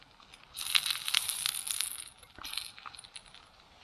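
A Frikadelle frying in butter in a small metal pot on a spirit stove, turned over with a fork: a burst of sizzling about a second in that lasts a second and a half, then a shorter, weaker spell near the end.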